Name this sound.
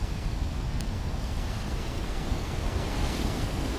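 dam outflow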